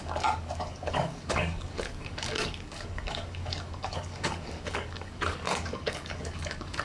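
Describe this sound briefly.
A Doberman biting and chewing raw meat.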